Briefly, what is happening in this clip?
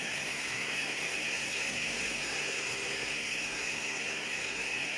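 A long string of N-gauge model coal hopper cars rolling past on the track.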